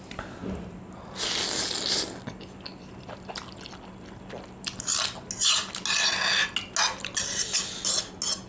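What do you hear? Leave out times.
Close-mic eating of Samyang black bean (jjajang) noodles: utensils clicking and scraping against the bowl, with chewing.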